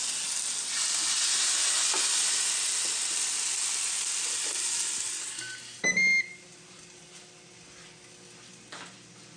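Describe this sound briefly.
Ninja Smart Grill beeps and its fan hums.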